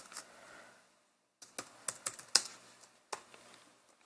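Typing on a laptop keyboard: irregular runs of key clicks with short pauses, and one sharper keystroke near the end.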